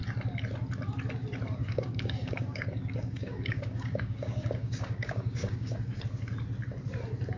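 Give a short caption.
A puppy lapping water from a plastic container: a quick, irregular run of small wet clicks and slurps, over a steady low hum.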